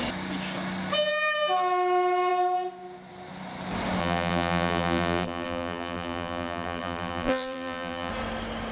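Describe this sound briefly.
A run of British diesel locomotives and trains sounding their horns one after another as they pass, each clip cut straight into the next. The trains include Class 56 freight locomotives, HST power cars, a Class 67 and Class 158 units. There are about eight horn blasts, some stepping between two pitches, over the rumble and wheel noise of passing trains and wagons.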